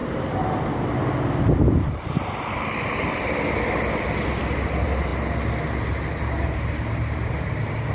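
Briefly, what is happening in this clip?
Distant rumble and rising hiss of an approaching freight train hauled by an electric locomotive, with wind buffeting the microphone.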